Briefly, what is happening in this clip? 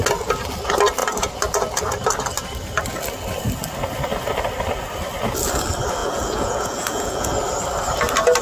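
Butane cassette-gas torch running steadily with a continuous flame roar, searing food in a metal pot.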